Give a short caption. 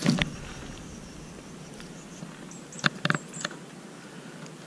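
Lakeside outdoor ambience with small birds chirping and trilling, short high notes repeating in little runs.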